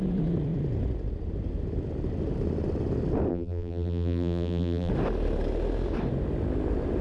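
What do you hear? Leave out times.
Paramotor engine and propeller running in flight, the pitch rising and falling slowly as the throttle is worked, over a low rumble of wind on the microphone.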